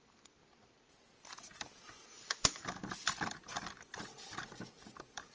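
A run of light clicks and rattles from something being handled, starting about a second in, with one sharp click near the middle.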